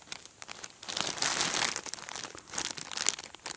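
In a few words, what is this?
plastic bag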